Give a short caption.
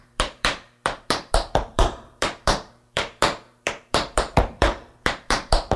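Tap shoes striking a wooden floor: a tap drill of shuffles, toe-heel drops and scuffs.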